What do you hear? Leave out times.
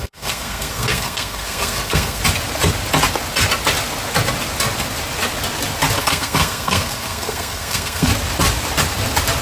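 Sharp knocks, like a blade or tool striking: a few single strikes.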